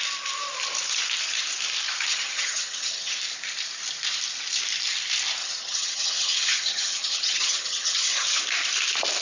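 Thin waterfall trickling down a sandstone rock face, its water dripping and pattering onto the rocks below as a steady hiss full of small drop splashes. A few louder clicks come near the end.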